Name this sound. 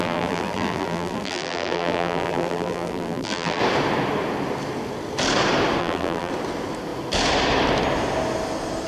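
marching footsteps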